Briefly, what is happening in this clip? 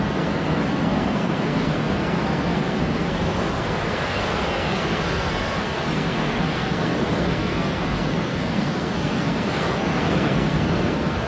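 Ocean surf breaking on a sandy beach.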